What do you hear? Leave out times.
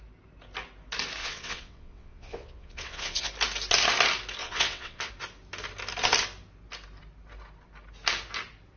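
Miniature ceramic pots and dishes clinking and clattering against each other as they are picked up and set down among a pile of tiny ceramic tableware.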